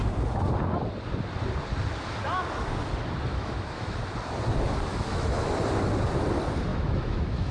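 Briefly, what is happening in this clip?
Whitewater rapids rushing and splashing around a paddle raft as it runs the drop, with wind rumble on the microphone.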